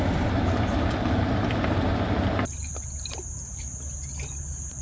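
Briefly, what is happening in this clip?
Steady kitchen noise with a low hum as a mushroom curry bubbles in a wok on the stove.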